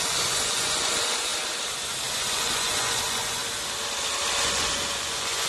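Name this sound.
sawmill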